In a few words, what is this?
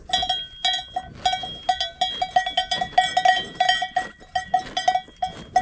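cowbell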